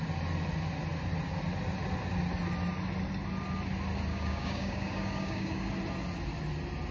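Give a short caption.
Dump truck diesel engine running at raised, steady revs to drive the hydraulic tipping hoist while soil slides out of the raised bed.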